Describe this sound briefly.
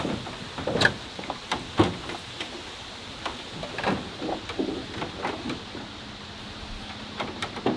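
Bamboo poles knocking, clicking and creaking as they are handled and fitted to a bamboo house frame on a bamboo raft. The knocks come irregularly throughout, a few of them sharper than the rest.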